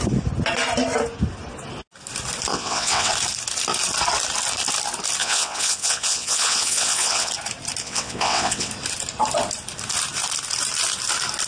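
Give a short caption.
Dense, steady crackling and bubbling of a pot of water and vegetables boiling over a wood fire.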